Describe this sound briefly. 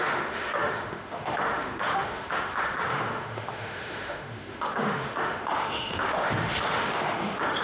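Table tennis ball clicking.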